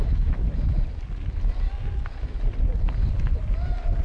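Wind buffeting a helmet- or bike-mounted action camera while a mountain bike runs fast down a rocky dirt singletrack: a steady low rumble of tyres and rattling bike, with a few sharp clicks and knocks from rocks and the chain. Faint short pitched calls come up about halfway through and again near the end.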